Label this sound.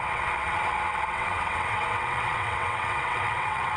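tractor engine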